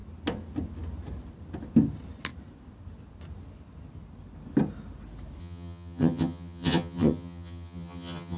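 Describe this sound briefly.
Pliers and a metal hose clamp clicking and knocking as the clamp is fitted back onto a rubber fuel hose on the fuel pump module's valve fitting: irregular sharp clicks and small knocks, some in quick clusters.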